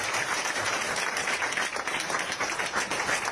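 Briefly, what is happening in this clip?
Audience applauding.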